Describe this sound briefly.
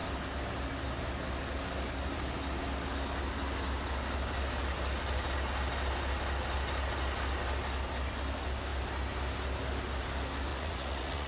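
Scania S730's 16-litre V8 diesel idling steadily, a low, even, pulsing hum.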